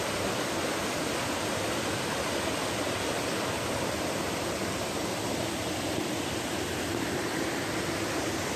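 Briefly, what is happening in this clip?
Small woodland waterfall and stream rushing steadily over rocks.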